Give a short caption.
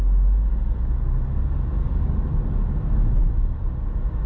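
Car driving along a highway: a steady low rumble of engine and tyre noise.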